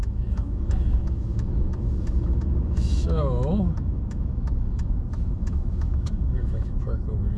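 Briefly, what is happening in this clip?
Steady low rumble of engine and road noise heard from inside a car's cabin while driving at town speed.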